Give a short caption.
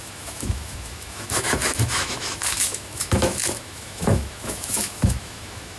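Knife slicing bananas on a cutting board: irregular taps and knocks of the blade against the board, with soft rubbing and handling sounds between cuts.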